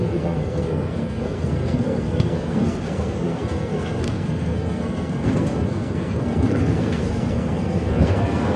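Cabin noise inside a moving MAZ-105 articulated city bus: the steady low rumble of its engine and tyres on the road, growing a little louder near the end.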